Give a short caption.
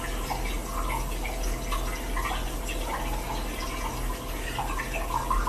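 Hot-spring water running from a spout into a glazed ceramic bathtub: a continuous trickle of small drips and splashes over a steady low hum.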